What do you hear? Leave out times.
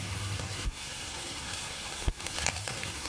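Steady hiss and low hum of a 1930s film soundtrack, broken by a few sharp clicks and pops.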